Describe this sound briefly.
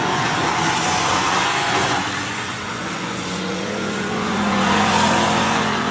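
Side-by-side off-road vehicle engines running along a dirt trail, the engine note rising and falling with the throttle, with several louder swells as machines pass close by.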